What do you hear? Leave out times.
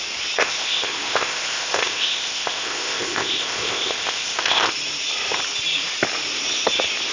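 Footsteps on a dirt forest path: scattered irregular taps and scuffs.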